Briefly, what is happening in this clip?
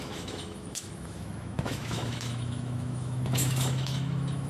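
A trampoline being bounced on: irregular knocks and creaks from the springs and mat as the jumper lands. Underneath runs a steady low hum that shifts slightly in pitch.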